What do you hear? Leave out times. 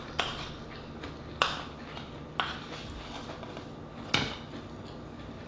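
A wooden spoon knocking and scraping in a wooden rice bowl.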